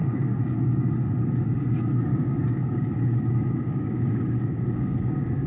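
Steady hum and rumble of a Traeger pellet grill's fan running, with a faint, even whine above it. A few faint clicks come from the wooden spoon stirring in the cast-iron Dutch oven.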